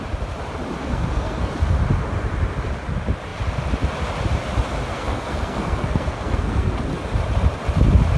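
Surf breaking and washing up the beach, with wind rumbling on the microphone and gusting harder near the end.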